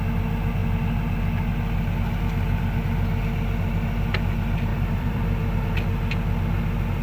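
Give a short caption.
Kubota DC105X combine harvester's diesel engine running at a steady speed while its unloading auger pours rice grain into a truck. A few short sharp clicks come late on.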